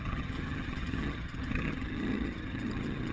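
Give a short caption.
Off-road motorcycle engines on a forest trail.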